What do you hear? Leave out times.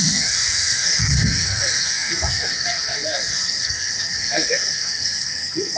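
Steady high-pitched chorus of insects, such as crickets, from the reed bed, with faint, scattered low sounds underneath.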